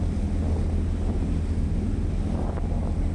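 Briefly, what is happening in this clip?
A boat's engine running at steady cruising speed, a low, constant hum, under wind buffeting the microphone and the rush of water churned up in the wake.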